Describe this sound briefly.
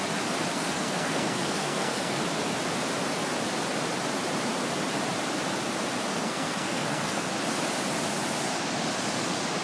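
The River Esk in flood, about three feet above its usual level, pouring over a weir: a steady, loud rush of churning water.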